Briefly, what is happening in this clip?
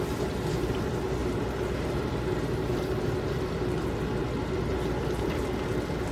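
Pancakes sizzling in butter and oil in a nonstick frying pan, with a steady low hum underneath. A spatula knocks against the pan a few times as they are turned.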